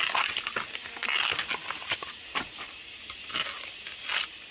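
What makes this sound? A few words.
dry vegetation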